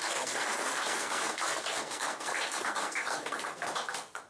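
Audience applauding: a dense run of many hand claps that stops abruptly near the end.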